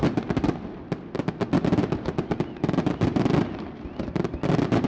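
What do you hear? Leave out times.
Aerial fireworks display: a dense, near-continuous barrage of shell bursts and bangs with crackling, easing only in brief lulls.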